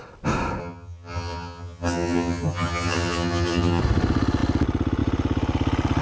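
KTM 350 EXC-F single-cylinder four-stroke dirt bike engine starting about one and a half seconds in, revving up briefly, then settling into a steady, evenly pulsing idle.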